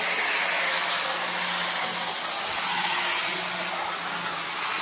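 Heljan Class 86 model electric locomotive running at full speed along the track: a steady whirring hiss from its motor, gears and wheels on the rails.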